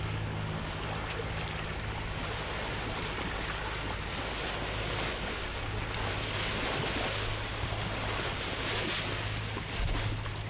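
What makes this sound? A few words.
boat engine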